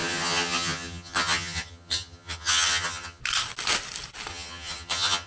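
Plastic packaging handled and unwrapped by hand: plastic courier mailers and wrapping crinkling and tearing. A rustle through the first second gives way to a string of short, sharp crackles.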